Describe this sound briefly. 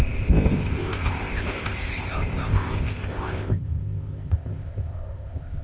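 Electric skateboard rolling over a concrete path.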